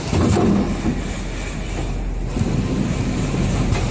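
Cup packing machine running: a steady mechanical noise, with a louder short burst about half a second in. These bursts come back every four seconds or so as the machine cycles through bagging the cup stacks.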